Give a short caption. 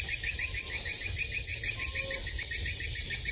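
Swiftlets chirping at a swiftlet farm.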